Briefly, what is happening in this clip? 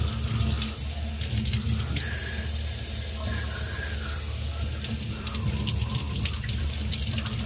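Kitchen faucet running into a stainless steel sink, the stream splashing through a boiler's plastic condensate trap as it is rinsed out.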